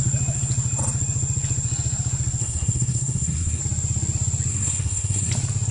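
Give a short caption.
A small engine, such as a motorcycle's, running steadily with a low hum.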